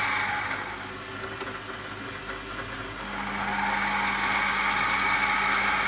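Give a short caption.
Mini mill spindle motor running steadily with a small twist drill boring a hole into a brass bush, a steady whine with fixed tones.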